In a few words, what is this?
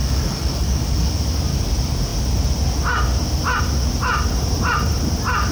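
crow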